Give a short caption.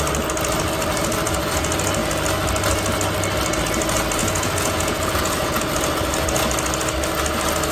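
Bernina Q24 longarm quilting machine running at a steady speed, stitching free-motion quilting with a constant mechanical hum.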